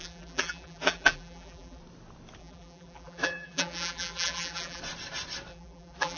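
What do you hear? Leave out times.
Metal spatulas scraping and clacking on the steel top of a Blackstone flat-top griddle: short spells of sharp clacks and scrapes.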